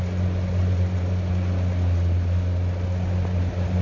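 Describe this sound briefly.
Yamaha 30 hp two-stroke outboard motor running at a steady cruise, heard from aboard the aluminium boat it drives, a constant low drone with the rush of water under the hull.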